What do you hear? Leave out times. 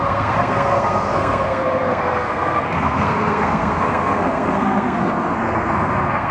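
Steady roar of road traffic and idling vehicle engines.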